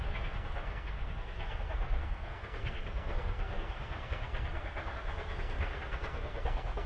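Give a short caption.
Steam locomotive hauling a passenger train past at a distance.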